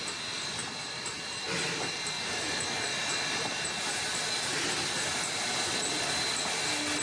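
Steam locomotive No. 152 rolling slowly past, with steam hissing and a couple of louder gusts about one and a half and four and a half seconds in, the sound growing as it comes closer.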